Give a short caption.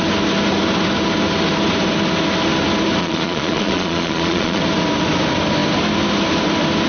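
Diesel engine of a Hyundai crawler excavator running steadily under load while it digs, with a steady whine over the engine noise.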